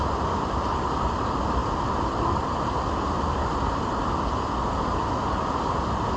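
Steady rush of flowing river water, an even hiss and rumble without a break.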